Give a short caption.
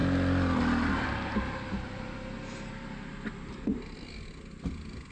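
A small motorcycle overtakes and pulls away.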